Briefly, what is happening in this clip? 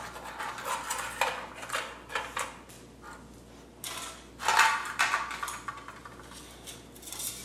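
Empty aluminium drink cans clattering, rattling and rolling on a hard floor as a golden retriever knocks them about with its nose and mouth.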